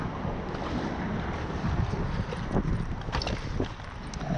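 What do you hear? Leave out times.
Wind buffeting a GoPro's microphone, a steady low rumble, with a few faint clicks from the camera being handled.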